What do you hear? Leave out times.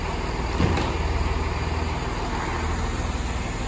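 Chiltern Railways diesel multiple unit idling at the platform, a steady low engine rumble.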